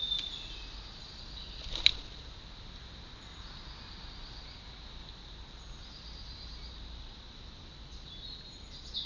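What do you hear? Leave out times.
Garden songbirds chirping and singing faintly over a low outdoor rumble.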